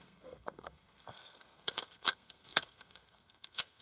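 A handful of sharp metallic clicks and clinks from handling an AR-15 pistol and its sling hardware, about six of them in the second half.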